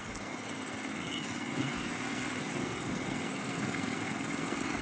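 Small engine of an auto-rickshaw (tuk-tuk) running steadily under way, heard from the passenger seat under its open canopy, with road and traffic noise; it grows a little louder about two seconds in.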